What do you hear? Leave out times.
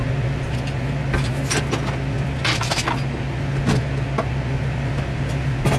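Things being shifted around on a desk: scattered knocks, clicks and light rattles as a keyboard, small items and a countertop oven are moved and set down, over a steady low hum.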